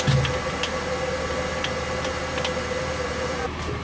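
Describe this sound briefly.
Metal clunks from parts being handled at a metal lathe: a sharp double knock.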